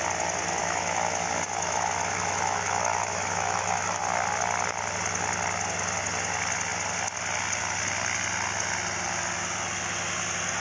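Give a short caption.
PZL M-18A Dromader's nine-cylinder radial engine running steadily at idle on the ground, propeller turning.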